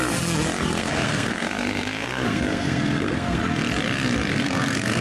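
Motocross bike engines revving, the pitch rising and falling again and again as the riders work the throttle around the track.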